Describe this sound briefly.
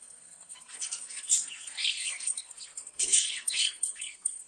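Cockatiel giving harsh, raspy calls in repeated short bursts, several clustered together at a time.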